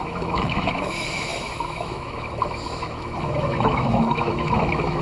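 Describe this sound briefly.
Underwater sound picked up through a GoPro's housing: scuba divers' exhaled bubbles gurgling and crackling.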